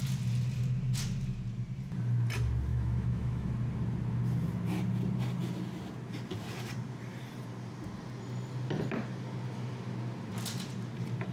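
Baking paper being laid out on a tray, then a kitchen knife slicing an aubergine lengthwise on a wooden chopping board, with scattered sharp clicks and knocks. A steady low hum runs underneath and stops abruptly near the end.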